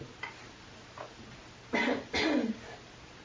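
A woman coughing twice in quick succession, about one and a half seconds in, while she is losing her voice. A few faint small sounds come before the coughs.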